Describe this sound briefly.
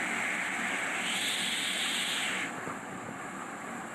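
Heavy hail and rain falling hard, a steady hiss with no breaks.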